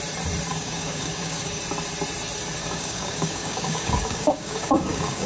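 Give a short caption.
Kitchen sink faucet running, its stream splashing onto wet hair and into the sink with a steady hiss.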